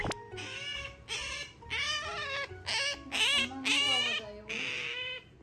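Asian small-clawed otter giving a string of high-pitched squeaking calls, about eight in quick succession, each wavering in pitch.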